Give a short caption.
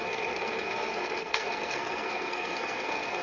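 8 mm film projector running: a steady mechanical whir with a fine, rapid clatter from the film transport and a constant high whine.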